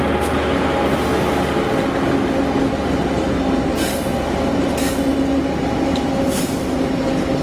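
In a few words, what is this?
freight train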